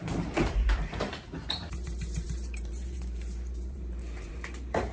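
Small clinks and scrapes of a spoon in a spice jar as a spoonful of cinnamon is scooped, with one sharp clink near the end. A steady low hum runs underneath from about two seconds in, after some brief knocks and rustling.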